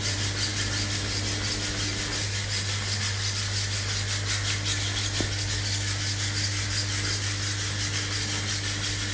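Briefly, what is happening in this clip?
Mini Pupper quadruped robot walking on a hard floor.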